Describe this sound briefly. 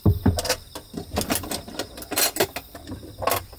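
Small items being handled in a steel toolbox: a string of clicks, clinks and knocks from jars, wooden pepper mills and the box's metal lid and wire handles, with a couple of longer stretches of rustling and scraping. Under it runs a steady high insect drone.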